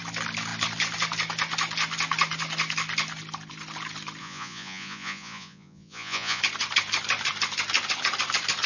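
Plastic protein shaker bottle shaken hard by hand, with water and protein powder sloshing and slapping inside in a fast, even rhythm while the powder dissolves. The shaking breaks off briefly about five and a half seconds in, then starts again.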